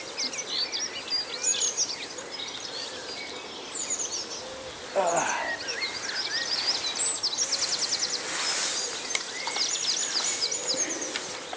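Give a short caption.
Small songbirds singing faintly, a run of short whistled phrases and quick rattling trills, over a soft steady outdoor hiss.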